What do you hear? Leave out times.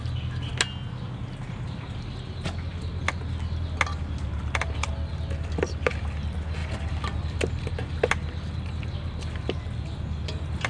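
Scattered small clicks and wet taps as marinated quail pieces are handled and laid onto a steel tray, over a steady low hum.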